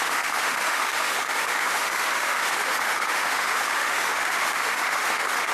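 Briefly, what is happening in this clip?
Concert-hall audience applauding steadily.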